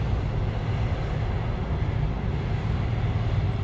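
Jet engines of an Air Canada wide-body twin-jet airliner moving along the runway: a steady, loud jet noise with a deep rumble underneath.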